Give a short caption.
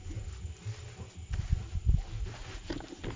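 Wind rumbling on the microphone, with a few sharp clicks and knocks as a hard plastic case is handled and lifted off its metal mounting bracket.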